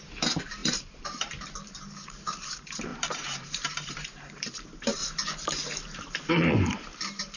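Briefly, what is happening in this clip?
Spoon and fork clinking and scraping on steel plates as people eat noodles, with noodles being slurped.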